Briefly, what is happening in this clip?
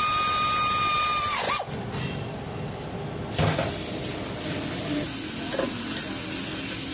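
Cordless electric ratchet running with a steady, loud whine as it drives a brake caliper bracket bolt.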